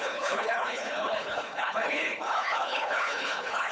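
Many people talking at once in a large hall: a steady babble of overlapping conversation with no single voice standing out.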